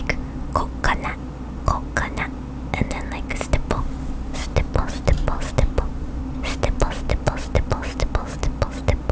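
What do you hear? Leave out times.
A woman whispering softly close to the microphone, with many small clicks scattered through it.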